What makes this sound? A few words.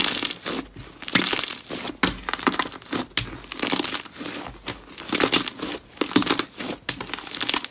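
slime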